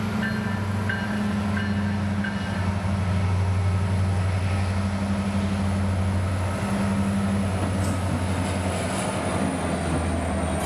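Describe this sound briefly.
Two EMD SD70ACe diesel locomotives leading a loaded coal train, their V16 two-stroke engines running with a steady low drone as they approach and pass close.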